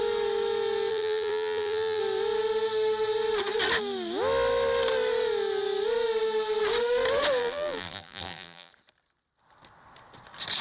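Whine of a 250-size FPV racing quadcopter's RCX 1804 2400kv brushless motors and propellers, picked up by its onboard camera, the pitch dipping and rising as the throttle changes. The whine stops about eight seconds in, and scraping and rustling come near the end.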